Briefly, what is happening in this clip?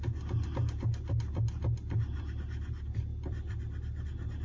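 A Crayola crayon coloring on a paper chart: faint scratchy back-and-forth strokes.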